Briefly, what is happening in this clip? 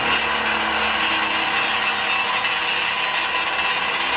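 Bench grinder running with a lawn mower blade held against its wheel to sharpen the edge.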